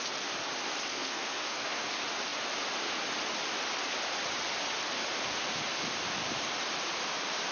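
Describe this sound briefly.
Heavy rain pouring down in a steady, loud hiss.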